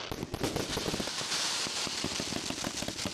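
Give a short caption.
A 121-shot 1.3G combination fireworks cake firing in rapid succession: a fast stream of sharp shots with dense crackling from its crackling mines and crackling palm shells. Short lulls come between volleys.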